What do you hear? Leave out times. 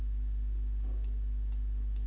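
Steady low electrical hum with a faint higher tone over it, and faint light ticks at uneven intervals.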